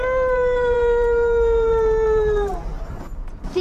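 A single long wolf-like howl: it rises at the onset, holds one steady pitch for about two and a half seconds, then falls away and stops.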